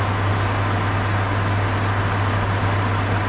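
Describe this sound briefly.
Kitchen exhaust fan switched on with a couple of clicks.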